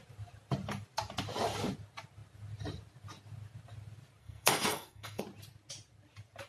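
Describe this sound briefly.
Handling noise at a workbench as a TV circuit board is moved and turned over: rustles, small clicks and a scrape.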